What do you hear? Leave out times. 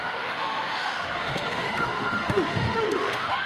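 A volleyball being hit and bouncing on a hardwood gym court.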